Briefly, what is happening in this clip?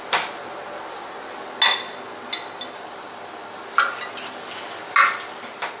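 Freshly roasted pork ribs sizzling faintly in a glass baking dish, with scattered clinks and taps as a utensil lifts them out against the glass and sets them on a plate.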